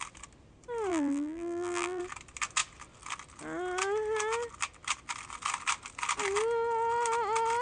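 A woman humming a few long, gliding notes with her mouth closed, over a scatter of sharp plastic clicks from a Rubik's-style puzzle cube being twisted.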